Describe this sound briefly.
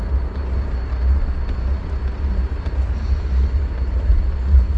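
Low, fluttering wind rumble on an action camera's unshielded microphone while cycling uphill on a mountain road.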